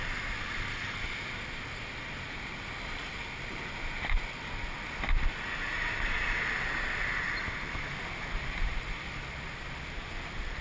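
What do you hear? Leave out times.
Steady wind rush and tyre noise from a bicycle rolling over city asphalt, picked up by a bike-mounted camera.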